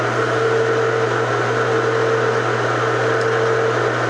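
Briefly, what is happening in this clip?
Bridgeport vertical milling machine running steadily with its spindle turning, as used to find the edges and centre of the part: a constant hum with a steady whine and no change.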